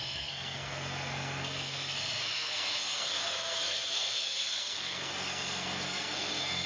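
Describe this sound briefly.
Angle grinder cutting metal.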